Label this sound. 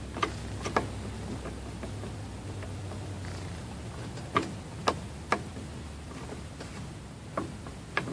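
plastic parts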